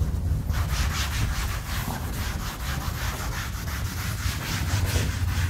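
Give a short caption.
Cloth duster rubbing across a chalkboard, wiping off chalk in soft, quick back-and-forth strokes.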